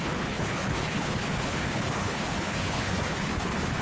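Waterfall close by: a steady, dense rush of falling and churning water with a deep low rumble, unbroken throughout.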